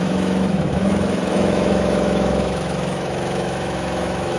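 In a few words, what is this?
jigsaw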